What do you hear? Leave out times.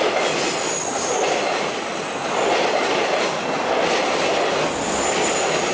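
Wisconsin Southern freight train of loaded flatcars passing close by: a steady, loud rumble of steel wheels on rail, with repeated clacks over the rail joints. A few brief high wheel squeals come through along the way.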